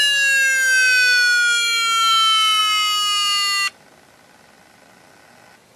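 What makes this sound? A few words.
hard drive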